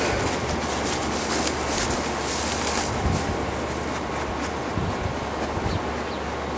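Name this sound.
outdoor ambience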